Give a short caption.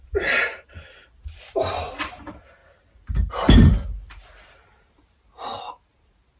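A man breathing hard and gasping as he strains through a resistance-band workout.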